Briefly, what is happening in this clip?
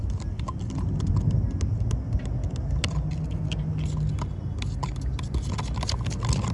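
A metal spoon stirring sugar into water in a plastic cup.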